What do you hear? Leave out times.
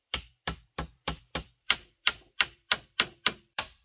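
A hand tool striking wood in sharp, irregular blows, with short stretches of scraping in between.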